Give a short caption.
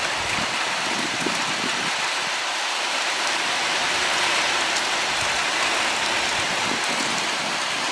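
Heavy rain pouring steadily onto the street and surfaces during a thunderstorm.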